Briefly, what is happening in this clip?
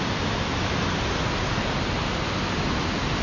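A steady, even rushing noise, heaviest in the low end, with no breaks or separate events.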